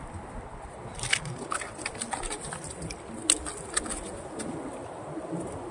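Hands working through a nylon cast net weighted with lead sinkers, picking out fish: soft handling noise with scattered sharp clicks, the loudest about one and three seconds in.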